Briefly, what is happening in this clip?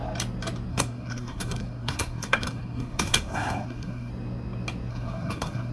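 Irregular small clicks and taps of a hex key working the set screw in the base of a chrome car side mirror, metal ticking on metal.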